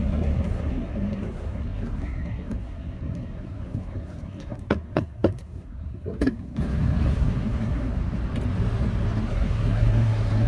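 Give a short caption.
Steady rumble of passing road traffic.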